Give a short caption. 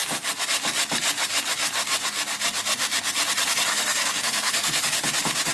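Daikon radish being grated on a plastic grater: a continuous fast rasping of rapid back-and-forth strokes, stopping briefly a few times.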